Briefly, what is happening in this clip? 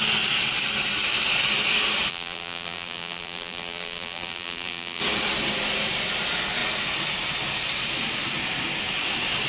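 N scale model train running around the track.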